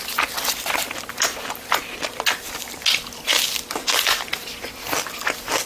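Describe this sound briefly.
Close-miked chewing and mouth sounds of a person eating: a dense run of wet clicks, smacks and crunches.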